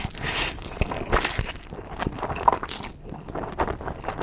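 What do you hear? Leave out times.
Close-miked slurping and chewing of saucy instant fire noodles, a dense run of wet smacks and sharp little clicks.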